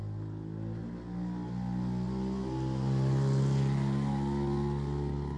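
Small motorcycle engine running and accelerating, its pitch stepping up twice, loudest a little past the middle.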